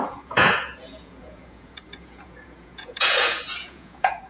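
Cooking pot and wooden spoon being handled on a gas stove: two short knocks and scrapes near the start, a longer scrape about three seconds in, and a sharp click near the end.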